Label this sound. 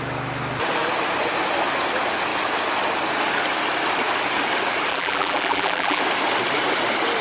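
floodwater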